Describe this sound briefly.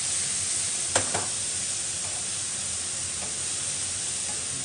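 Mushrooms sizzling steadily in a frying pan.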